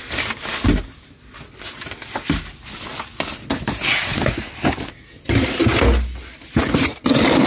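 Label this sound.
plastic bag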